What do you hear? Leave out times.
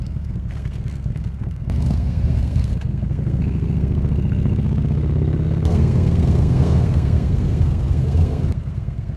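Touring motorcycle engine running at road speed, with wind rumble on the microphone.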